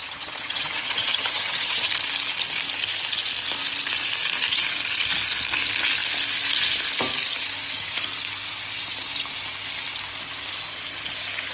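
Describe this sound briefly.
Lionfish fillets and garlic frying in butter in a non-stick pan, sizzling and crackling.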